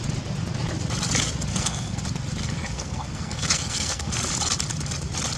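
Dry fallen leaves rustling and crackling in irregular short bursts as macaques move and forage on the leaf-strewn ground, over a steady low background hum.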